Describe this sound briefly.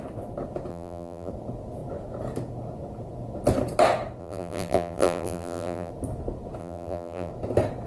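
Cardboard keyboard packaging handled and opened.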